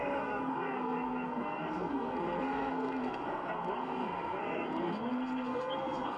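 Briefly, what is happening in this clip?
A man imitating a bull's sounds to make a cow prick up its ears.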